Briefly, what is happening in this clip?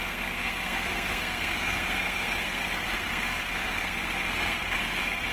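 JCB JS200 hydraulic excavator's diesel engine running steadily, with a constant high whine over a low hum. Its hydraulic pump is worn, growling and rough-running.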